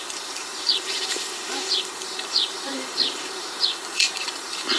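Secateurs snipping through a tomato stem: one sharp click about four seconds in. Behind it run a steady low hum and a short high chirp that repeats about every two-thirds of a second.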